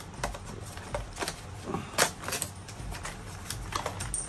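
Small boxed collectible figure's cardboard and plastic packaging being handled and opened: irregular light clicks and crinkles, with one sharper click a little past two seconds in.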